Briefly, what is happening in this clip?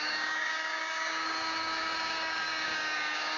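Oscillating multi-tool running and cutting away broken wood lath and plaster at the edge of a ceiling opening.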